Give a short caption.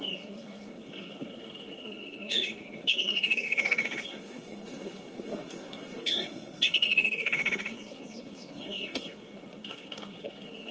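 Kingfisher singing repeatedly.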